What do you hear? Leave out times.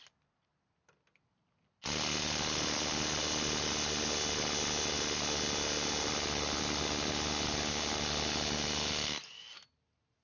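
DeWalt DCF850 cordless impact driver hammering on a lug nut in four runs.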